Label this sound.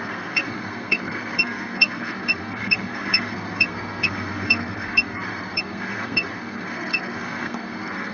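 phone app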